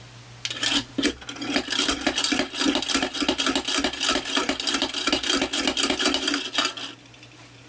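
Ohio Art tin spinning top being pumped: its plunger is pushed down again and again, making a fast, even clatter of several strokes a second. The clatter stops abruptly about six and a half seconds in, once the top has been spun up.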